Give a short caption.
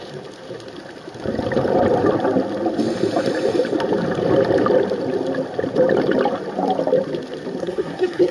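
A scuba diver breathing through a regulator underwater.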